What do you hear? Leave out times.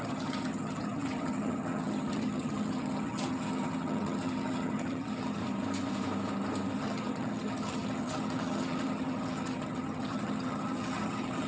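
Rotary drum chicken plucker running steadily: a constant low motor hum while chickens tumble against the rubber plucking fingers inside the spinning drum.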